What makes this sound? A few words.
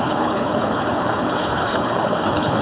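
background noise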